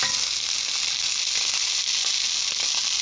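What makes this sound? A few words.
frying meat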